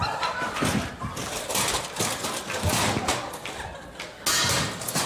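Sharp knocks and thumps about once a second, then a louder bang near the end: the shot of a Hilti DX 450 powder-actuated nailer driving a nail into a concrete block.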